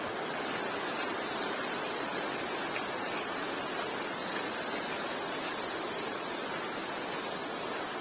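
River water rushing over rocks below a suspension bridge: a steady, even rush of running water.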